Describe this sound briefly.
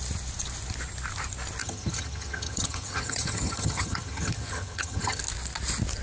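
A Small Münsterländer leaping at and biting a pine branch: scattered snaps, crunches and rustles of twigs and needles, with its paws landing on sand and lichen.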